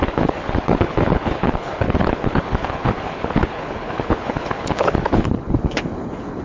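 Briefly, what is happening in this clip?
Handling noise from fitting pads and straps onto an electric unicycle.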